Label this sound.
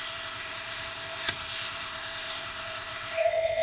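flute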